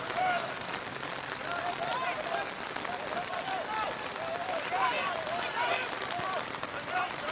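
Steady rain falling, with many short, scattered voice calls over it.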